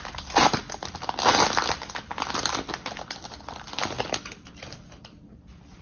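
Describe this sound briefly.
Foil Pokémon booster pack wrapper being torn open and crinkled by hand, a dense crackling with several louder peaks.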